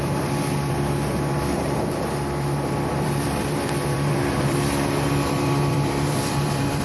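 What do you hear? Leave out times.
A small river boat's motor running steadily under way, a constant drone, with wind noise on the microphone and water rushing along the hull.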